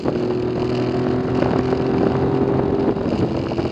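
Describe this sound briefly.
Yamaha XS750's air-cooled three-cylinder engine running at a steady highway cruise, under heavy wind rush on the microphone.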